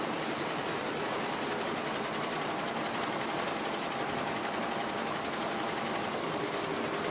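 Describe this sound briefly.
Multi-head computerised embroidery machine running, its many needle heads clattering rapidly and steadily as they stitch.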